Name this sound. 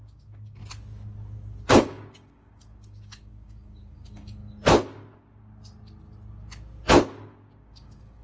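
pistol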